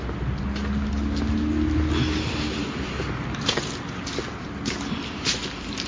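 Footsteps on a path strewn with dry fallen leaves, about two steps a second, clearest in the second half. During the first half or so, a steady low engine hum from a vehicle on the road.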